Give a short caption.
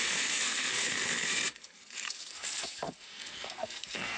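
Saker Mini cordless electric chainsaw with a 4-inch bar cutting through branches.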